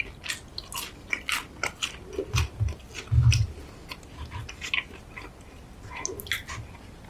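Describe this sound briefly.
Close-miked eating sounds: chewing fried chicken nuggets, with many small, irregular crisp crunches and wet mouth clicks. A few soft low thumps come in along the way.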